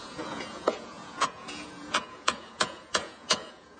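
Knife chopping on a cutting board: about seven sharp strikes, at first spaced out, then coming evenly about three a second from about halfway in.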